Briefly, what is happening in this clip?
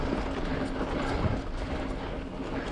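Mountain bike being ridden fast along a dirt singletrack trail: a steady rolling and rattling noise from the tyres and drivetrain, with a constant hum under it.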